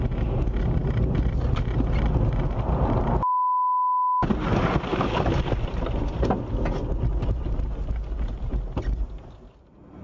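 Road and wind noise from a moving car picked up by a dashcam. About three and a half seconds in, all sound cuts out for about a second under a single steady beep, a censor bleep. Near the end the noise drops away sharply.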